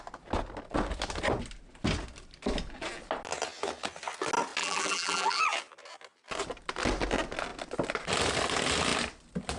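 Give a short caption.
Kitchen handling sounds: a long run of knocks, clinks and clatter as dishes, pots and utensils are picked up, set down and worked with, with a few longer noisy stretches between.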